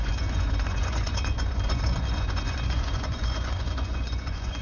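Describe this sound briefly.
Pickup truck towing an empty flatbed trailer.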